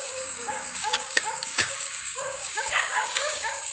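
Dogs barking repeatedly in short calls, over a steady high-pitched drone, with a few sharp clicks in the middle.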